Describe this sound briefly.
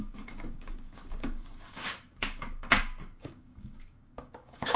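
Plastic wrap being cut and torn off a hockey card tin, in many separate scraping, tearing strokes, with sharp clicks and rubbing as the tin and the packaging inside are handled.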